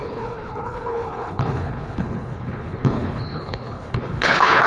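A basketball dribbled on a gym floor, a few separate bounces echoing in the hall. Near the end comes a loud rushing noise lasting over a second.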